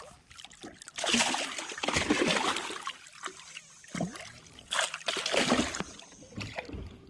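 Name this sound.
water splashing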